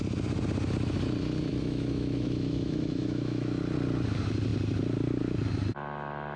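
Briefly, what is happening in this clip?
Pit bike engines running on the ice in three cut-together stretches: first a steady, even engine note.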